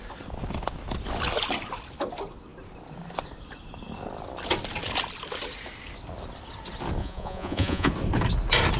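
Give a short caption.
Hooked northern pike thrashing and splashing at the water's surface in several uneven bursts.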